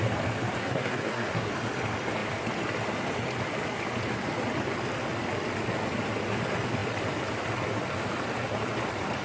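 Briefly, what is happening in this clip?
Small creek waterfall pouring over a fallen log and splashing into a shallow pool below: a steady, unbroken rush of falling water.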